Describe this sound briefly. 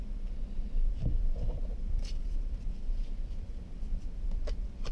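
Trading cards being handled: scattered, irregular clicks and crinkles as the deck is taken out and sorted.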